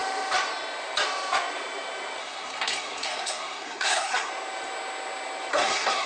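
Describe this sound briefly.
Puffed rice cake machine cycling.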